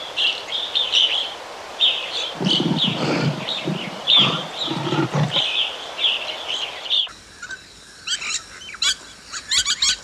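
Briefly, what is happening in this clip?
Birds chirping and chattering.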